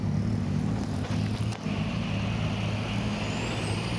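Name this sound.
truck engine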